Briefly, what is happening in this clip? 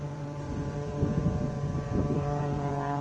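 Propeller engine of a smoke-trailing aerobatic plane droning in a dive, heard as a steady stack of tones that swells and sags slightly in pitch.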